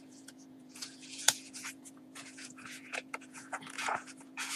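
Paper pages and card of a handmade journal rustling and sliding as they are handled and turned, in short scratchy strokes, with one sharp click about one and a half seconds in. A faint steady hum runs underneath.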